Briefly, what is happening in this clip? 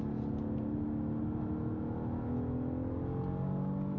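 BMW X3 M40i's 3.0-litre twin-scroll turbocharged straight-six under acceleration, heard from inside the cabin.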